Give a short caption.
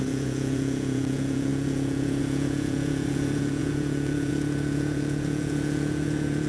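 Suzuki Bandit motorcycle's inline-four engine running steadily at road speed, with wind and wet-road noise.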